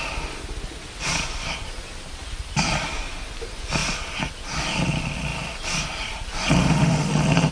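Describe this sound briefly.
A woman's heavy, snoring breathing after a tonic-clonic seizure: the stertorous breathing of the post-ictal phase.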